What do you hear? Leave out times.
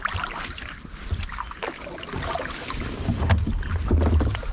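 Sea kayak being paddled: blade strokes splashing and water swishing along the hull in uneven surges. Wind buffets the microphone, adding a low rumble.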